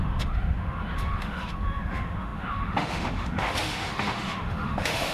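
A flock of birds calling over one another in many short, overlapping honking calls, above a steady low rumble. Louder noisy bursts come about three seconds in and again near the end.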